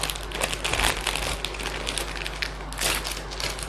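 Clear plastic packaging sleeve crinkling and crackling as a clutch purse is slid out of it, a dense run of sharp, irregular crackles.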